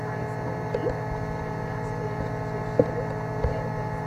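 Steady electrical mains hum in the recording, with a few light clicks, the sharpest about three seconds in.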